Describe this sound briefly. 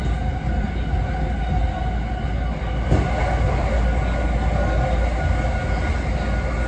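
Running sound inside an E217 series Green car cruising on the line: a steady rumble of wheels and running gear with faint steady tones.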